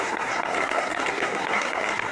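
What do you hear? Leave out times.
Audience applauding.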